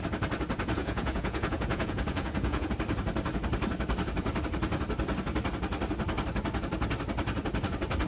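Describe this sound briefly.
Vale of Rheidol Railway narrow-gauge steam tank locomotive running along the line, heard from its footplate: a loud, steady, fast rattle and clatter with no let-up.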